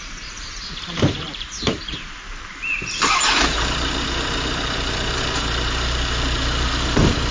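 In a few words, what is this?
van engine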